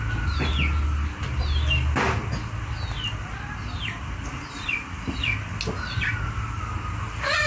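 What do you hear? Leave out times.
Steady low hum of a pedestal electric fan running.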